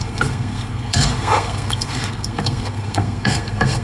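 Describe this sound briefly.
Wooden spatula stirring a coconut-milk chicken curry in a metal pot, with wet stirring sounds and scattered knocks of the spatula against the pot.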